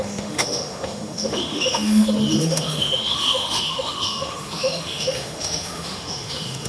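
Birds chirping outdoors: a short high note repeating about twice a second, with a second bird warbling a little higher for a second or so about one and a half seconds in.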